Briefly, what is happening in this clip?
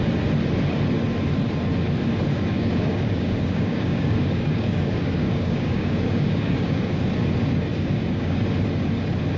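Shanghai Transrapid maglev train running along its guideway, heard inside the driver's cab: a loud, steady, even rumble with no rhythm or clatter.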